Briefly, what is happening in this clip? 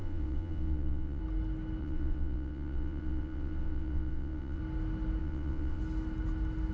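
Cabin noise of a Boeing 757-200 taxiing after landing: steady engine rumble with a droning hum.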